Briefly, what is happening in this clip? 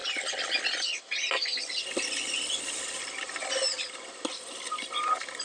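Hot oil sizzling and crackling around a palak puri deep-frying in a shallow pan.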